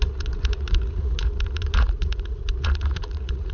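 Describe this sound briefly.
Vehicle ride noise: a steady rumble of the moving vehicle with many small clicks and rattles.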